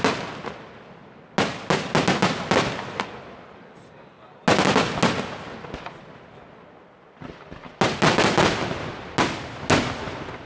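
Aerial firework shells bursting in rapid volleys: clusters of sharp bangs come every two to three seconds, each cluster fading away before the next.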